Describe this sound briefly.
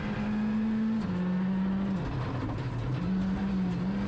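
Skoda Fabia R5 rally car's turbocharged 1.6-litre four-cylinder engine driven hard on a gravel stage, held high in the revs and stepping up and down with gear changes and throttle.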